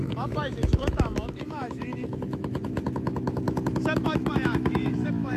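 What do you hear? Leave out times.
Motorcycles running and revving as they pass, engine pitch climbing and falling, with a crowd's voices and shouts over them.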